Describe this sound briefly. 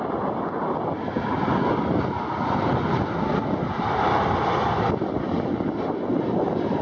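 Boeing 787 airliner's jet engines on landing approach, gear down, passing close overhead.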